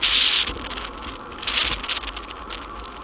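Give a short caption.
Riding noise picked up by a bicycle-mounted camera: a steady hiss of wind and tyres on the road.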